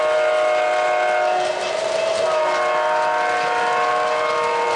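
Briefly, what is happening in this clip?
O-gauge model N&W coal hopper cars rolling over three-rail track with a steady clatter.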